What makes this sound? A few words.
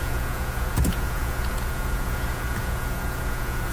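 computer keyboard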